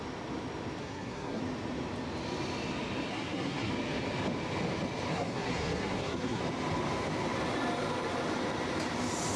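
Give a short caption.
Electric-hauled freight train approaching and passing close by.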